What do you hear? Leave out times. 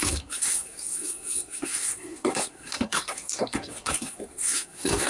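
A cardboard shipping box being opened by hand: flaps pulled back and cardboard and packing scraping and rustling in irregular bursts, with sharp knocks and taps between them.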